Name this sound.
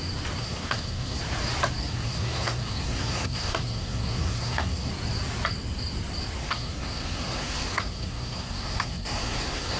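machete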